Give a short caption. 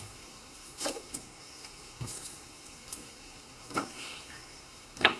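Kitchen knife cutting raw bowfin fillets into chunks.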